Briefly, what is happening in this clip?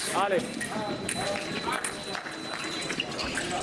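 Men's foil bout: repeated sharp thumps and clicks from the fencers' feet stamping on the piste and their blades meeting, over a steady background of many voices in a large hall.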